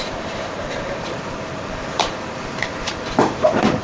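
Steady room hiss with a few light clicks and taps of handling, mostly in the second half, the sharpest a single click a little before the end.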